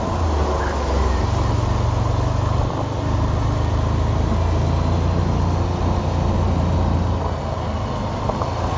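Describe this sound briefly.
Quad bike (ATV) engine running under way over a rough, muddy dirt road, its low drone changing pitch in steps as the throttle changes, with scattered knocks and rattles from the bumpy ride.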